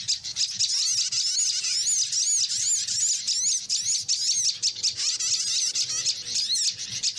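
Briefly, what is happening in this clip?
A dense, unbroken chorus of recorded songbird calls, mainly agitated sooty-headed bulbul chatter mixed with sunbird and prinia calls, layered as a bird-trapping lure track. Rapid high chirps and trills overlap without pause, over a faint low hum.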